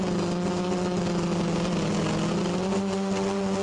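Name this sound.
model engine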